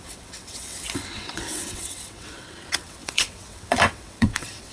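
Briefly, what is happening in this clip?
Scattered clicks and taps of an Ohuhu marker and a small die-cut card piece handled on a craft mat.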